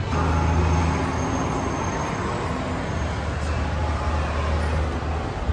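A steady low mechanical hum over a faint wash of city traffic noise.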